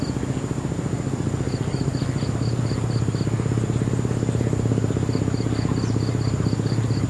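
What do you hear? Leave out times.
Kastking Royale Legend II BFS baitcasting reel cranked steadily to retrieve a lure.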